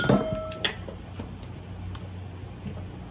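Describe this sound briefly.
A metal fork clinking against a ceramic soup bowl: a few light taps.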